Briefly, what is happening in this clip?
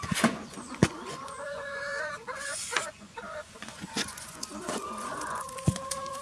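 A flock of hens clucking and calling, with several drawn-out, held calls one after another, and a few sharp knocks mixed in.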